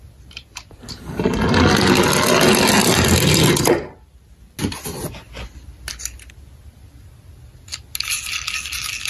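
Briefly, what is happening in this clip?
Toy vehicles being handled in and around a cardboard box: scattered clicks and light clattering of small plastic and die-cast toys.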